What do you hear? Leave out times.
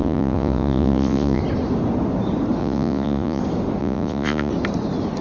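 Steady low outdoor rumble.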